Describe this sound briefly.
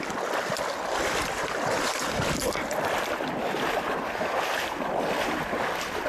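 Steady rush of river water with wind buffeting the microphone, broken by scattered knocks and rattles from handling the fishing rod and spinning reel.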